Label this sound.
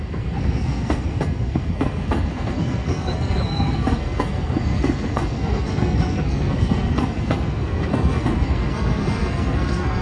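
train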